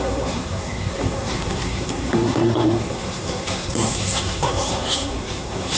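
Metal spoon scraping and tapping on a small metal plate while scooping powder: a few faint clinks and scrapes, with a sharper click about three and a half seconds in.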